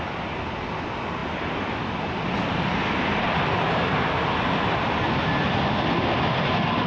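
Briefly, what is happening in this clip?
The jet engines of an Airbus A320-family airliner run on the runway during its ground roll.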